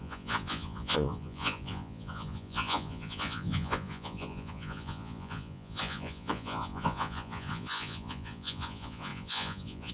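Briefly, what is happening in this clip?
A person chewing a mouthful of chicken stewed in coconut milk with greens, close to the microphone.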